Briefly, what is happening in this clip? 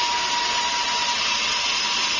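Sawmill saw running steadily as a hill meranti log is fed through it: an even, high-pitched whir with a faint steady tone, unchanging throughout.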